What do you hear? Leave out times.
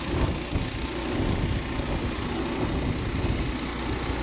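Gas engine of a Woodland Mills HM122 portable bandsaw mill running steadily under load as the band blade saws through a fir cant, with wind on the microphone.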